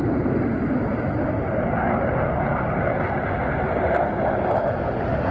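McDonnell Douglas F-15C Eagle's twin Pratt & Whitney F100 turbofan engines at takeoff power through the takeoff roll and liftoff: loud, steady jet noise.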